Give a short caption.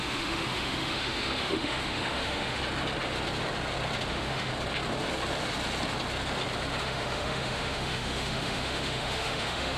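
Maize thresher running steadily under load as cobs are fed in and shelled: a dense, even threshing noise over a steady low hum from its drive.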